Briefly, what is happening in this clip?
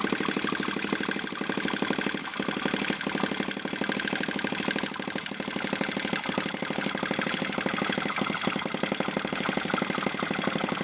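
Phil Duclos–design flame-licker (vacuum) model engine running steadily: a fast, even clatter as its valve and piston cycle and the burner flame is drawn into the cylinder on each stroke.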